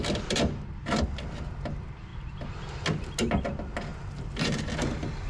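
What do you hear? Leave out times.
Irregular clicks, taps and knocks of hand work on a furnace, mounting a replacement control board, over a steady low hum.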